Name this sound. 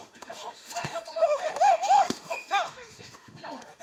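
voices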